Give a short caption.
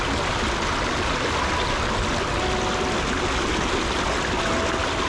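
A stream running high and fast: a steady rush of flowing water, described as a gusher.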